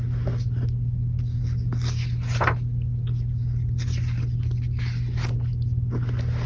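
Paper pages of a colouring book being handled and turned, rustling and sliding in several short swishes, the loudest about two seconds in, over a steady low hum.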